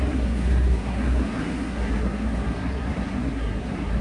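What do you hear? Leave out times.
Steady low rumble of a motor vehicle engine running, with a few brief clicks.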